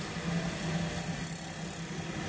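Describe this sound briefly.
Belt-driven lathe spinning a metal cookpot while a hand-held tool is pressed against it: a steady machine hum under a rubbing, scraping hiss, with a whine that shifts in pitch as the tool works the metal.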